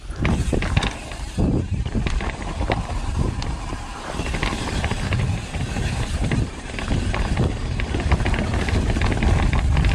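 Mountain bike descending a rough downhill dirt trail: tyres rumbling over dirt and roots, the bike rattling and clattering with many short knocks, and wind on the microphone.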